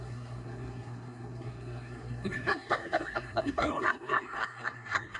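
Laughter: a run of short, quick giggles starting about two and a half seconds in, over a low steady hum of room noise.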